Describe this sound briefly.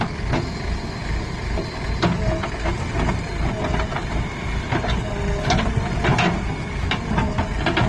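JCB 3DX backhoe loader's diesel engine running as it digs with the rear backhoe bucket, with repeated sharp clanks from the bucket and boom linkage.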